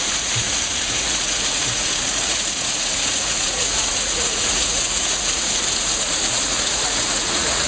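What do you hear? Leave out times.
Hot spring water running and splashing in a steady rush.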